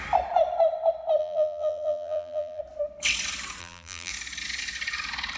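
Beatboxing: a pulsing vocal tone, about five pulses a second, sliding slightly down in pitch, then cut off by a sudden hissing noise a little past the middle that fades away near the end.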